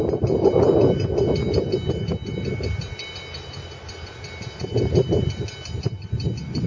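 Two EMD SD40-2 diesel locomotives approaching with their engines rumbling, the sound dipping in the middle and building again from about four and a half seconds in.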